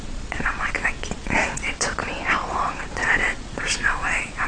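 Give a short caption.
A woman whispering continuously, talking with no voiced pitch, with sharp "s" sounds and small mouth clicks.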